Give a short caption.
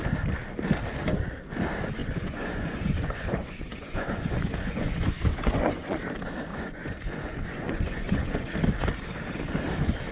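Wind rushing over an action camera's microphone as a mountain bike descends a dry dirt singletrack, with the tyres rolling over dirt and pine needles and the bike knocking and rattling over bumps.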